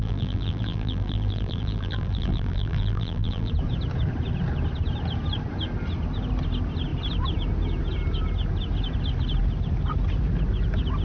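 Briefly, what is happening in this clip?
Chickens clucking.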